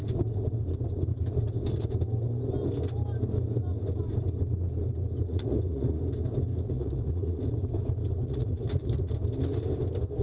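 Mitsubishi Lancer Evolution IV rally car's turbocharged four-cylinder engine running hard, heard from inside the cabin, with scattered sharp ticks of gravel striking the car.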